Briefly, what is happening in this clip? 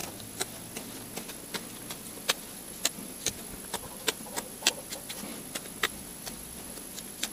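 Spoon-carving hook knife taking short cuts in the wooden bowl of a ladle.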